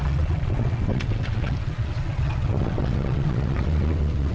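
Boat underway at speed through choppy water: a steady low engine drone under heavy wind noise on the microphone, with short splashes of water against the hull.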